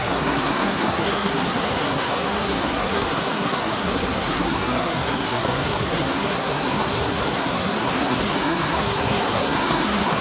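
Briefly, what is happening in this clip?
Steady rush of wind on the microphone over ocean surf breaking on the beach.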